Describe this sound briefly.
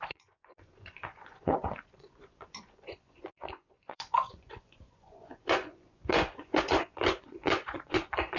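Close-miked, wet chewing of a mouthful of Korean king dumpling (wang mandu), soft smacking and squelching strokes in an irregular run. It pauses briefly a few times.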